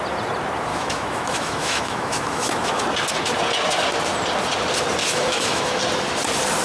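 Tennis shoes stepping and scuffing on the court surface over a steady outdoor hiss. A sharp pop comes a little under three seconds in, and a louder one near the end is the racket striking the ball on a serve.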